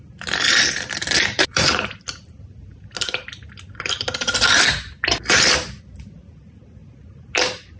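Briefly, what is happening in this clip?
Several bursts of wet sputtering as coloured liquid glue is squeezed out of balloons into a glass bowl, with near silence between squeezes.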